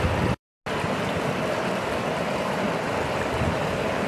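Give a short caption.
River water rushing steadily over a small rocky rapid.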